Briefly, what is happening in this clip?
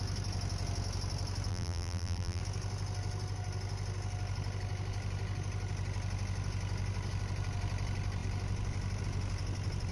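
1964 David Brown tractor's engine running steadily while it pulls a harrow, heard from the driver's seat close to the exhaust stack. Its note holds even throughout, with no revving or change of load.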